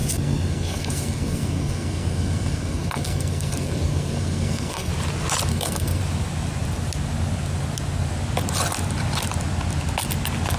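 Fingers handling a leather belt sheath and the tools in it: scattered light clicks and crackles over a faint steady low hum.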